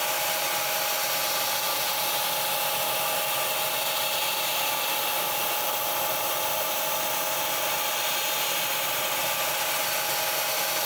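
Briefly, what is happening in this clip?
Steady hiss of a compressed-air mist coolant sprayer, with a steady whine beneath it from a CNC machine running a carbide end mill through the part.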